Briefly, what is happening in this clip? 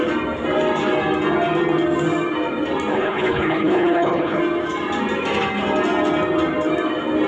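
Change ringing on Bristol Cathedral's ring of eight church bells, a 21 cwt ring tuned to E-flat, heard from the ringing chamber below. The bells strike in an even, unbroken stream of changes.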